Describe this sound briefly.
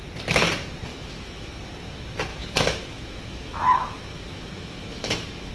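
Zebra doves fighting.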